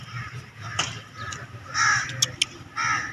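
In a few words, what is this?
animal call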